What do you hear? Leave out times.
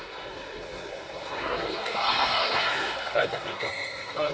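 Handball bouncing on a wooden sports-hall floor as players dribble, a few separate thuds, with high-pitched girls' voices calling out across the hall.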